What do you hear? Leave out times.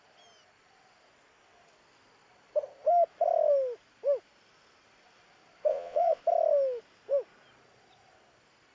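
A decoy spotted dove cooing: its advertising call, used to lure wild doves. Each phrase has a few short coos, a long falling coo and a short final note.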